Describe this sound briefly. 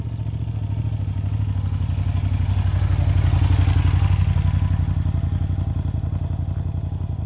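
A motorcycle engine idling close by, with a steady low pulse.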